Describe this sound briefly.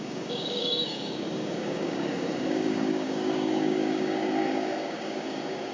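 Motor vehicle traffic going by.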